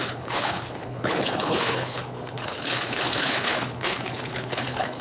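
Thin plastic packaging bags crinkling and rustling in irregular bursts as they are pulled off a battery charger and battery pack, with a sharp knock at the very start.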